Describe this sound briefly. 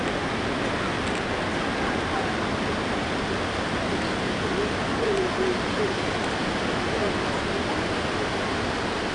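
Niagara Falls: an even, steady rush of falling water.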